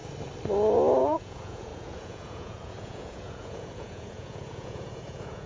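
A handheld pencil firework burns with a steady hiss as it sprays sparks. A short warbling voice cuts in about half a second in.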